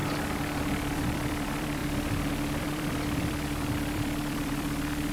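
A steady low mechanical drone, like an idling engine, with a constant hum tone running under it.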